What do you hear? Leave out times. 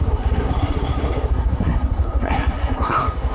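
Motorcycle engine running steadily at low revs.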